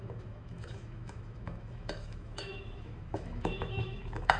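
Thick pakora batter being mixed by hand in a glass bowl: quiet stirring with scattered light clicks against the glass, a few sharper ones near the end. A faint ringing tone comes in about three and a half seconds in.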